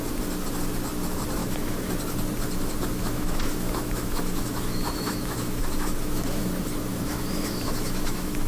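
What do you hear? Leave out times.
Steel nib of a Sailor 1911S fountain pen with a zoom nib scratching across Maruman Mnemosyne notebook paper as words and a zigzag line are written by hand.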